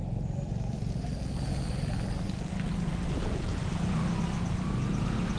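Steady low rumble of a motorbike ride through a rain-flooded street: engine and tyres on wet road, with hiss up top. A short high-pitched tone sounds near the end.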